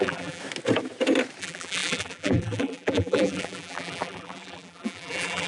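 Scattered knocks, clunks and rustles of gear being handled in a boat, followed near the end by the fabric rustle of a life jacket being pulled on.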